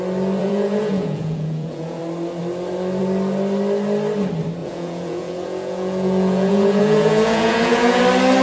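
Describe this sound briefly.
Honda CB650R inline-four with a Mivv MK3 exhaust, accelerating.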